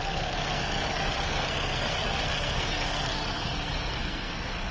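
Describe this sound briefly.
Toyota Camry 2.5-litre four-cylinder engine idling steadily under the open hood.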